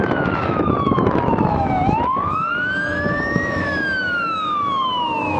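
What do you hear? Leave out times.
Fire truck sirens on an emergency response.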